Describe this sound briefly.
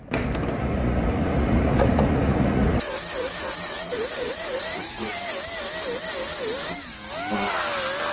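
Power-tool and machining sounds in several short cuts, with brief drops between them.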